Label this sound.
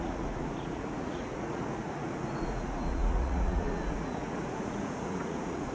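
wind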